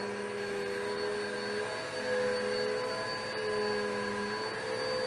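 Philco Up Right 2000 W upright vacuum cleaner running while pushed forward over carpet: a loud, steady rush with a motor whine whose pitch wavers slightly up and down.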